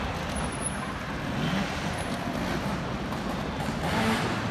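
Trials motorcycle engines revving, their pitch rising and falling over a steady background din.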